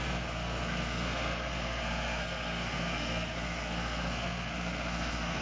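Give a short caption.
Fiat 766 tractor's diesel engine running steadily, driving a rear-mounted Agram rotary slasher cutting grass and brush.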